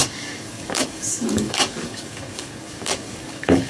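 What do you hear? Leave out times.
Hard plastic card holders clicking against each other as a stack of trading cards is flipped through, one card moved to the back at a time.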